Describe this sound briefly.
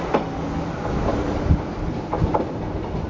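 Shizuoka Railway electric train running close past and pulling away, its wheels clattering over the rail joints and points.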